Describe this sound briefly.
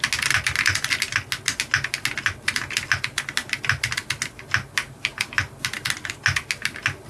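Typing at a normal pace on a Zoom75 EE mechanical keyboard with WS Morandi switches, with no PCB or case foam fitted: a steady run of key clacks.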